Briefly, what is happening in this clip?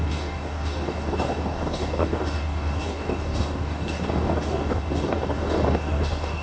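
Inside the cab of an EMD SD40-2 diesel-electric locomotive under way: the 16-cylinder two-stroke engine's steady drone and the wheels on the rails.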